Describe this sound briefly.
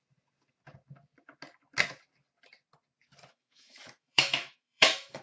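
Handling of an Upper Deck Premier hockey card box: the metal tin is slid out of its cardboard box and set down, with scattered clicks and scrapes.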